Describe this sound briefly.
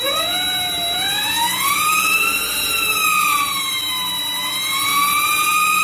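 Vevor 8x14 mini lathe's brushed DC motor running up with the change gears off.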